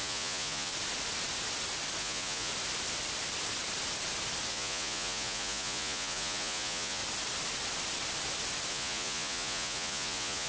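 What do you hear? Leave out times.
Steady white noise.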